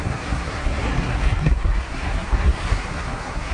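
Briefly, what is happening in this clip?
Wind buffeting the camera-mounted Audio-Technica AT9946CM microphone in gusts, a loud low rumble that comes and goes.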